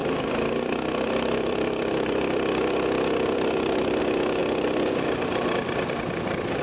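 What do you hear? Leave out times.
Gas scooter engine running under way through a newly installed torque converter, its pitch rising and falling gently with speed.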